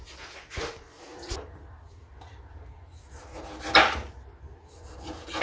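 A few short, faint rubbing and knocking sounds of objects being handled, the loudest about three and a half seconds in, over a low steady hum.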